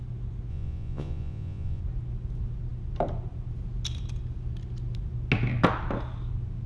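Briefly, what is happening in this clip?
Scattered metallic clicks and knocks of a ratchet wrench being worked on the connecting rod cap bolts to loosen them.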